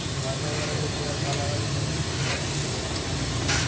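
Busy street tea-stall ambience: a steady low rumble under faint background voices, with a short clatter about three and a half seconds in.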